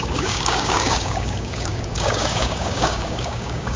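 Pool water splashing and sloshing as a child swims a few strokes, with stronger splashes about half a second in and again about two seconds in.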